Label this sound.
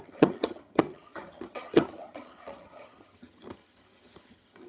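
knocking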